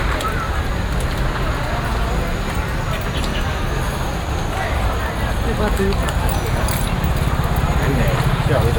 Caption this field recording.
Walking in the small village, Fireworks and firecrackers, Traffic sound, Many people attend the temple, The train passes by